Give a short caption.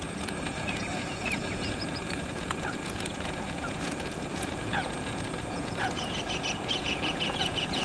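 Lesser whistling duck ducklings peeping.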